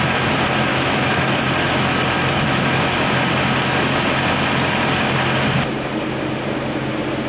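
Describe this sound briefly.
Steady mechanical hum and hiss, unchanging for most of the time.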